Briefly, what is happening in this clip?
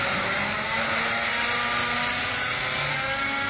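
CASE tracked excavator toppling off a lowboy truck's loading ramp.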